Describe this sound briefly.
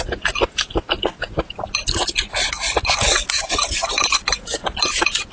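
Close-miked eating: wet chewing and lip smacks on stir-fried bamboo shoots and cured pork, with chopsticks clicking and scraping on a ceramic plate. A dense, uneven run of sharp clicks.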